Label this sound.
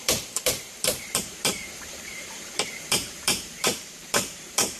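hammer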